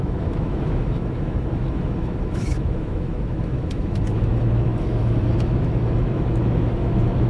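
Car interior road noise while driving at highway speed: a steady rumble of tyres and engine, with a low hum that grows stronger about halfway through.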